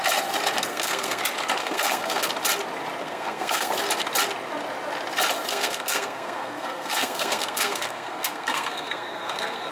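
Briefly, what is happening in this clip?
Canon imageRUNNER ADVANCE colour copier printing multiple sets into its inner finisher: a steady mechanical running with frequent sharp clicks as sheets are fed and ejected and the finisher tray offsets each collated set.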